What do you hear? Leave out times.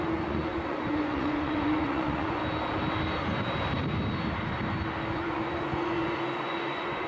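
Jet airliner engines heard from the airport.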